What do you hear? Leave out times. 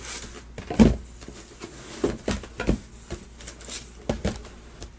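Sealed trading-card hobby boxes being lifted out of a cardboard shipping case and set down on a table: a dozen or so irregular, sharp knocks of cardboard on the tabletop, with rustling of cardboard in between.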